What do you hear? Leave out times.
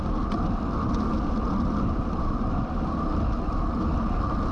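Steady wind noise on a bike-mounted camera's microphone, mixed with road-bike tyres running on asphalt at high speed, with a few faint clicks.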